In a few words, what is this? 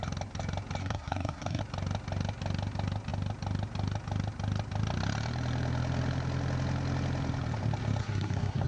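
tractor engine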